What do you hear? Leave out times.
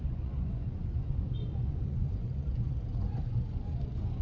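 Low, steady rumble of engines in slow, crowded street traffic full of motorbikes.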